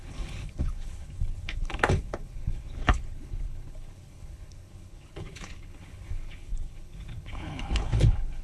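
Scattered knocks and thumps of fishing gear and hands at work, a few seconds apart, over a low steady rumble, as a hooked fish is brought in.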